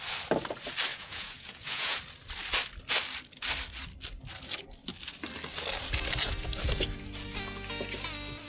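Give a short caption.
Ice cubes tipped and shifted over fish in a styrofoam cooler, clinking and crunching in irregular bursts.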